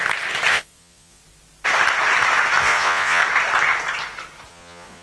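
Audience applauding at the end of a talk. The clapping breaks off abruptly for about a second near the start, comes back, and dies away about four and a half seconds in.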